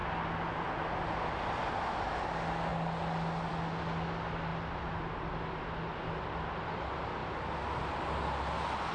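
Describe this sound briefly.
Airbus A340's four jet engines running at taxi power as the airliner rolls along the taxiway: a steady, even jet noise with a low hum underneath and slow gentle swells.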